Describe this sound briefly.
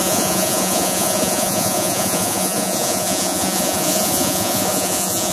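Laser cutter running as it cuts a lace pattern in paper: a steady rushing of air, with an even hum underneath.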